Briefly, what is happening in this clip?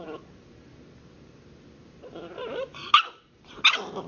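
Ten-week-old shar pei puppy barking in play.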